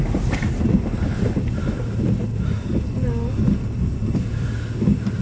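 Car cabin noise while driving: a steady low engine and road hum with rumble underneath, heard from inside the car.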